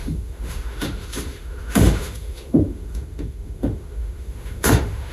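Two sharp clicks about three seconds apart, with fainter clicks and handling noise between, from a small hand tool trimming the loose tails off the cord ties on the bagpipe drones.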